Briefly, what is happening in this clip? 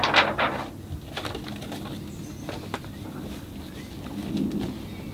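Small handling noises from art supplies and the table.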